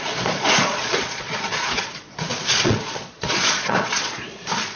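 Cardboard shipping box being handled and opened by hand: irregular rustling and scraping of the cardboard flaps and foam packing, with one sharp click just before four seconds in.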